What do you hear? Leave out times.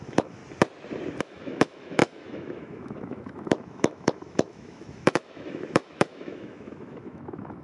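A Big Fireworks 'Fook Me Baby' 20-shot, 500-gram fan cake firing.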